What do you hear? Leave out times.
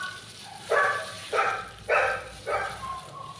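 Pet dogs barking in short runs of three to five barks, with pauses in between, while their food is being prepared.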